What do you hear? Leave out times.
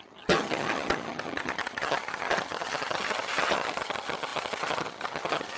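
Aerial fireworks going off.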